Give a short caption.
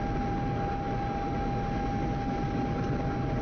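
Vehicle cabin noise while driving: a steady low rumble of road and wind. A single steady, high-pitched tone is held over it throughout.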